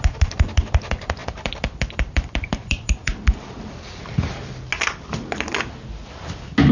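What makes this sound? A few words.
hands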